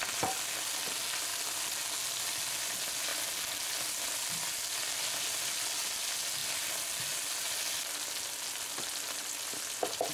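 Sliced bell peppers, onions and long beans sizzling steadily in hot oil in a frying pan, stirred with a silicone spatula.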